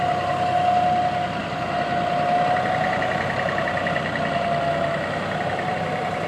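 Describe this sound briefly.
Massey Ferguson 4708 tractor engine running steadily under load as it pulls a precision seed drill, with a steady high whine over the engine hum.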